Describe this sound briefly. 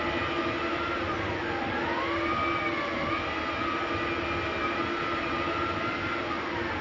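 Rotary bored-pile drilling rig's engine and hydraulic drive running steadily under load.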